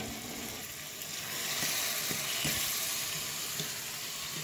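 Food sizzling in a hot stainless steel pot as chopped garden egg is stirred in with a metal spoon; the sizzle swells in the middle. A few light clinks of the spoon on the pot, the sharpest near the end.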